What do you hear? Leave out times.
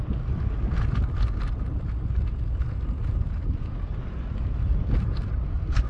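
Wind rumbling over the microphone while riding an electric mountain bike, with frequent clicks and rattles from the bike jolting over rough ground.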